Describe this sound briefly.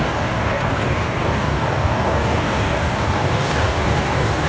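New Gurdeep combine harvester running while harvesting rice.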